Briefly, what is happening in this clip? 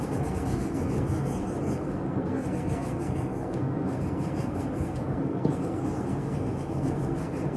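Wax crayon rubbing back and forth on a paper sheet, colouring in a filled area with quick repeated strokes.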